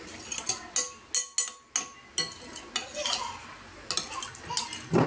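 Metal spoon stirring water into leftover chermoula marinade in a glass bowl, scraping and clinking against the glass in small irregular clicks, with one louder knock near the end.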